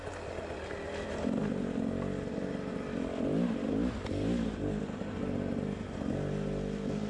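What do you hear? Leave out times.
2022 Beta RR 300's single-cylinder two-stroke engine being ridden hard off-road.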